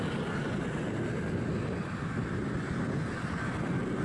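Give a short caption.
The two CFM LEAP-1B turbofans of a Boeing 737 MAX 9 at takeoff thrust: a steady broad jet roar through the takeoff roll.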